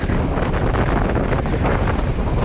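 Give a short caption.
Loud, steady wind buffeting the microphone of a moving motorcycle on the road.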